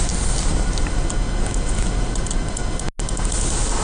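Light, irregular clicks and taps of a stylus on a tablet screen as an equation is handwritten, over a steady low room hum. The sound cuts out completely for a moment about three seconds in.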